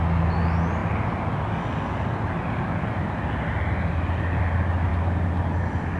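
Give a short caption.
Distant diesel engines of field spreader buggies running steadily at working speed, a low even drone under a steady rushing noise.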